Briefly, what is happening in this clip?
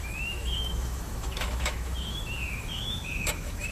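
A bird calling over and over, a string of short slurred chirps that slide up and down, with a few light clicks from handling a metal-and-glass candle lantern.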